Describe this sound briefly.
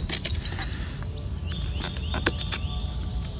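Knife blade carving a small wooden spoon in short strokes: a string of light clicks and scrapes as the edge bites and shaves the wood.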